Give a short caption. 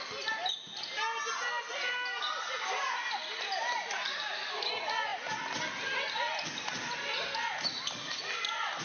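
Live basketball game in a gymnasium: a basketball bouncing on the hardwood court amid players' calls and spectators' voices, echoing in the large hall.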